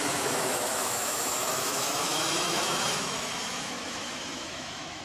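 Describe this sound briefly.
Boeing 737 airliner's jet engines flying low overhead on landing approach with gear down.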